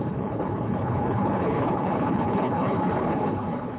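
Military helicopter gunship in flight, heard from aboard: a steady din of engine and rotor with a steady whine running through it, easing off near the end.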